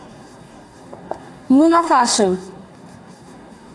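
A marker pen writing on a whiteboard: soft, steady strokes with a couple of small taps about a second in. A short spoken word breaks in about halfway through and is the loudest sound.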